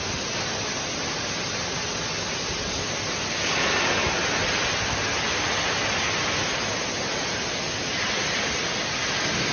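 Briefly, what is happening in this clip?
Robotic gas-metal-arc (MIG/MAG) welding arcs hissing steadily.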